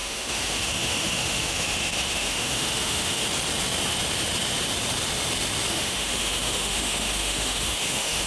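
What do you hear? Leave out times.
Angle grinder with a 4-inch cutoff wheel cutting through a Warp 11 electric motor's spinning shaft, a steady high grinding whine.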